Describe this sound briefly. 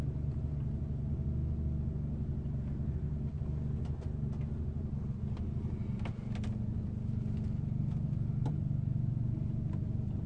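Boat's engine running steadily, a low rumble heard from inside the cabin of a Buckingham 25 cruiser, with a few faint knocks.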